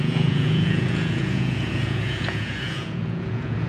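A machine running steadily, giving a low, even hum.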